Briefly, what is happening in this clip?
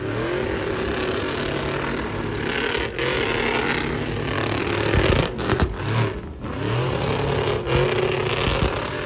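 Chevrolet Silverado pickup doing burnout donuts: the engine is held at high revs in repeated pulls that rise and fall, over the hiss of the rear tyres spinning on the asphalt.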